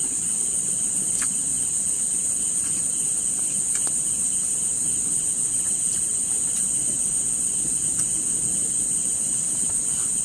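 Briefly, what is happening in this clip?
Crickets chirping in a steady, unbroken high-pitched trill.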